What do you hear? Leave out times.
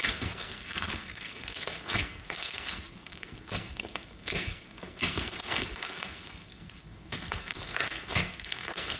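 Glossy slime mixed with foam beads being squeezed, stretched and kneaded by hand: sticky squishing with irregular crackles and sharp pops as the slime and beads are pressed and pulled apart.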